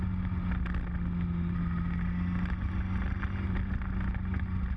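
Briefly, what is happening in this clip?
Motorcycle engine running at a steady road cruise, its pitch stepping up and down a little with throttle and speed, over heavy wind and road noise on the microphone.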